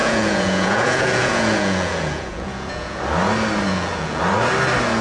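The 2012 Volkswagen CC R-Line's turbocharged 2.0-litre four-cylinder engine is revved up from idle and let fall back. The first rev comes right at the start and dies away over about two seconds. Two more quick revs follow in the second half, with a turbo whine in the background.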